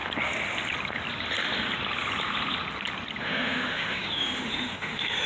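Shallow water running steadily, with a few faint clicks and knocks.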